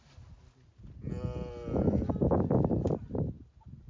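An animal call: a drawn-out pitched cry starts about a second in. It runs into a louder, harsh stretch of pulsing calls over the next second and a half, then fades out.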